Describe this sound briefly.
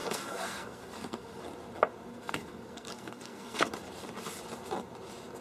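Posterboard being folded and creased by hand: the stiff board rustles and scrapes, with scattered sharp crackles and taps as the folds are pressed flat.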